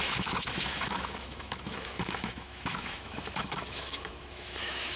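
Scattered, irregularly spaced clicks and taps from hands handling wires and test equipment.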